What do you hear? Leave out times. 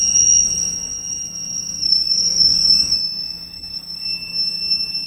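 Electric buzzer sealed inside a syringe giving a steady high-pitched whine.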